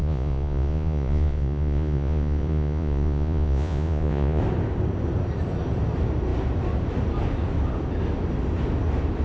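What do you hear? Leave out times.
Inside a New York City subway car: the train's steady low rumble and hum, with a faint high whine over it. A few brief sharp clacks come through.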